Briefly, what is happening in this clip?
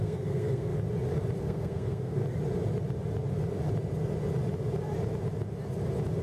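Steady jet airliner cabin noise in flight, heard from inside the cabin: a constant low rumble of engines and rushing air with a hum above it.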